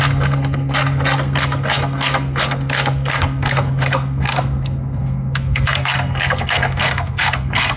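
Socket ratchet clicking steadily as a bolt is run down, about four or five clicks a second, with a brief pause a little past halfway.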